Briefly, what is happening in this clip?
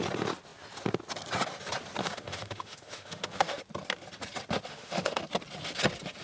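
Hands rubbing and scraping a stiff foam-and-felt trim panel as it is pushed and tucked into place under a Volkswagen Passat B6's dashboard. Irregular scrapes and small knocks run throughout.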